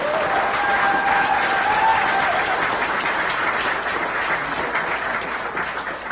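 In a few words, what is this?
audience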